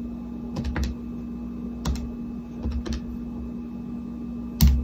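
A few faint, scattered clicks and taps, about six in all, the loudest near the end, over a steady low hum.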